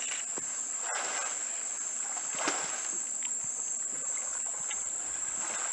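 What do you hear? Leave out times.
Steady high-pitched drone of rainforest insects.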